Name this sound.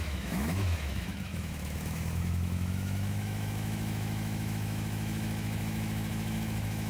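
car engine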